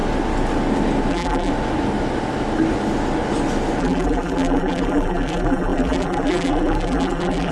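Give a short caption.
Osaka Monorail train running on its elevated concrete guideway, heard from inside the car.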